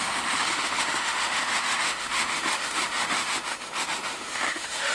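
Dry groundbait mix poured from a bag into a plastic bucket: a steady grainy crackle of falling crumbs, a little louder near the end. More dry mix is being added to stiffen a feeder groundbait that has come out too wet.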